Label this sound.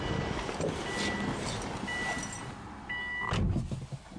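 car engine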